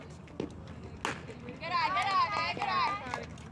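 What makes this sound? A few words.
softball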